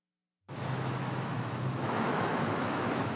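Steady outdoor street noise, a wash of wind on the microphone and passing traffic with a low hum underneath, cutting in suddenly about half a second in.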